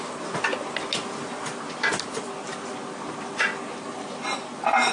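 Metal slotted spoon clinking and scraping against an enameled cast-iron Dutch oven: several separate sharp clicks at irregular intervals, the loudest near the end.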